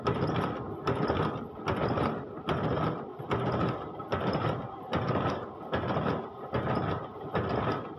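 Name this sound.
wire-forming machine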